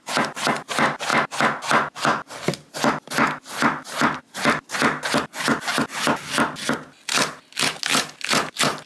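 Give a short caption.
Cooking in a home kitchen.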